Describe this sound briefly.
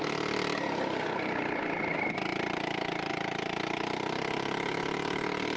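Go-kart's small gasoline engine running hard under throttle, heard from the driver's seat, its pitch rising and falling as it accelerates down the straights and eases off for corners, with a few brief dips where the throttle is lifted.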